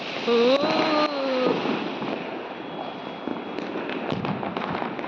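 Firecrackers going off in a continuous crackling din, with sharp pops in the second half. A brief wavering tone rises and falls for about a second, starting half a second in.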